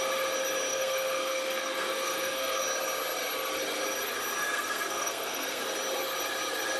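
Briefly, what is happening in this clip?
Dyson DC07 upright vacuum cleaner running steadily while being pushed over a rug: a continuous motor whine with several held tones over a rushing airflow noise.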